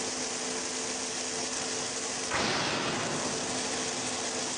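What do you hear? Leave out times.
Snack puff ring extruder running: a steady machine hum with two held tones under a strong hiss.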